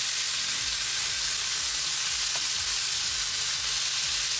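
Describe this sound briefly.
Maya-maya (red snapper) steaks frying in hot cooking oil in a pan: a loud, steady sizzle.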